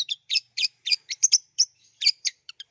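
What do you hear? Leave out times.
Long-tailed shrike singing.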